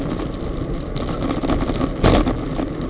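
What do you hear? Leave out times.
Wind rushing over the microphone of a Contour+ action camera on a racing bicycle moving at about 40–47 km/h.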